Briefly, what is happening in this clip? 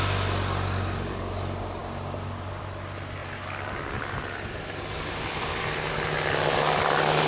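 Race convoy motorbikes and cars driving past, their engine noise swelling and fading in waves.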